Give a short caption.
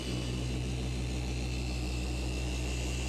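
Rupes polisher with a coarse foam pad cutting car paint with coarse compound.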